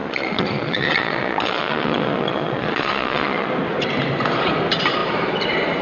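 Women's doubles badminton rally: sharp racket strikes on the feather shuttlecock every second or so, mixed with players' footwork on the court, over the steady hum of a sports hall. The sharpest strike comes about three seconds in.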